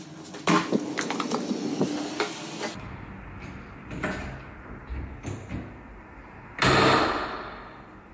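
A door being handled: a latch click and a couple of seconds of light rattling, then about seven seconds in a door shuts with a loud bang that rings out for over a second.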